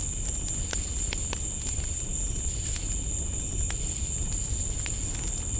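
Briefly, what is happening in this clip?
Night insect chorus, crickets or katydids, as one steady, unbroken high-pitched trill, with scattered faint clicks over a low background noise.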